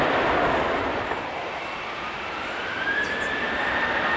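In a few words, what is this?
jet engine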